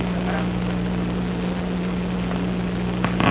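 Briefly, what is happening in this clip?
A single visual-cortex simple cell's spikes played through an audio monitor: bursts of rapid crackling clicks over a steady electrical hum.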